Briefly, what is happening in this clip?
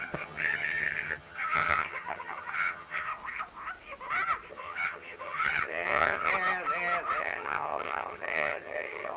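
A puppy whining and whimpering in high, wavering cries that go on almost without pause.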